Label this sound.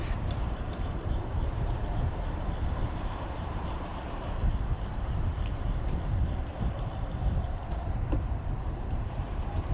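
wind noise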